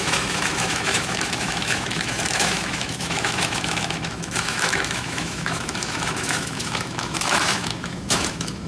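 Plastic bag of brown sugar crinkling as it is squeezed and shaken, with aluminium foil rustling under it; two louder crinkles near the end, then the rustling dies down.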